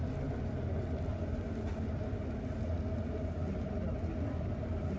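Steady low mechanical hum and rumble, with a constant tone running through it and no distinct events.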